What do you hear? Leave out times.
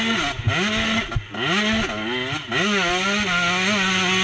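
KTM 125 two-stroke motocross engine racing, its pitch rising and falling over and over as the throttle is opened and shut through the corners and ruts. Sharp knocks from the bike hitting bumps come throughout, heard from a helmet camera.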